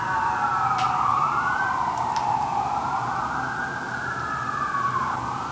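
Emergency-vehicle siren wailing in slow sweeps that rise and fall in pitch, growing a little fainter near the end; a few faint clicks about one and two seconds in.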